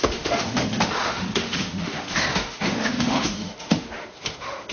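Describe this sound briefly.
A Boxer and a Morkie play-fighting: irregular growls, whines and short yips, mixed with rapid clicks and scuffles of nails and paws on a tile floor.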